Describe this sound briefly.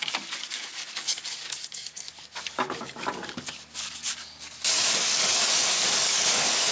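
Brush scrubbing a soapy engine bay, with irregular scratchy strokes and clicks.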